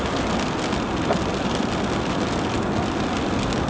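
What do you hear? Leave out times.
Heavy rain hitting a moving car's roof and windshield, a steady hiss full of fine taps, with tyre and road noise on the wet highway underneath.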